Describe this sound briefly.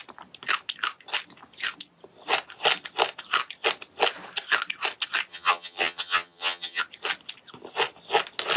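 A person eating close to the microphone: a dense, irregular run of crunching, clicking and wet mouth sounds.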